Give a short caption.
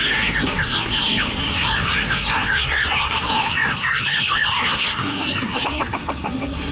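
A large flock of Zampen native chickens clucking and calling around a feed bucket.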